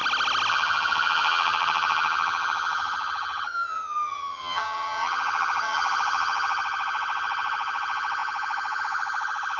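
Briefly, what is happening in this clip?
Emergency vehicle sirens sounding loudly and switching modes. Rapid repeated rising chirps come first.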